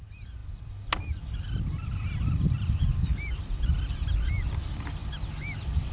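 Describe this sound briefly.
Outdoor natural ambience.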